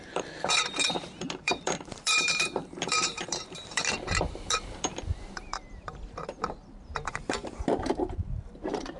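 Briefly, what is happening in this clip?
Metal awning parts being fitted together, clinking and knocking in irregular bursts of sharp clicks.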